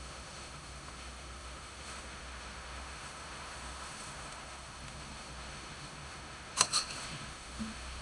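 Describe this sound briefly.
Oyster sauce with garlic and onion sizzling steadily in a wok as it simmers down to thicken.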